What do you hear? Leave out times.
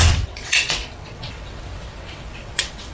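Spring-loaded desoldering pump (solder sucker) firing as it sucks molten solder off a circuit-board joint.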